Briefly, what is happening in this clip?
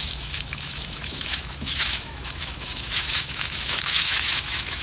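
Siberian husky puppies scuffling and walking over dry leaves and dirt, a steady crackly rustling made of many small clicks.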